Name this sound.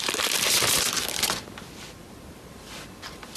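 plastic wrapper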